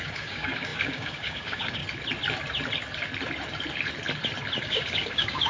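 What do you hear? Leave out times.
A brood of Muscovy ducklings peeping.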